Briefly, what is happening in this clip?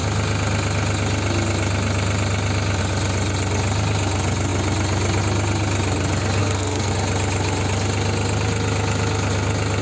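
New Holland 3630 tractor's three-cylinder diesel engine running steadily under load in low-range third gear, pulling a cultivator set fully down into the soil.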